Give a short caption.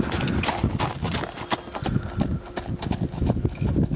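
Hoofbeats of a ridden horse moving over grass, a quick, irregular series of thuds.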